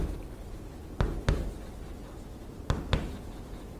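A few light taps and knocks, about five spread over four seconds with pauses between, such as chalk or a marker striking a board while writing.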